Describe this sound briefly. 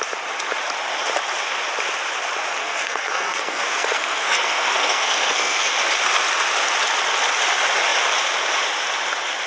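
Sea surf washing over a rocky shore, a steady rush of foaming water with a few small clicks.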